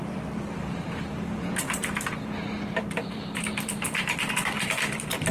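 Typing on a Razer BlackWidow Ultimate 2016 mechanical keyboard: a few key clicks about two seconds in, then a quick, dense run of keystrokes in the second half.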